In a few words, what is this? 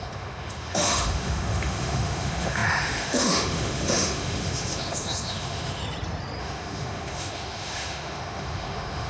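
cough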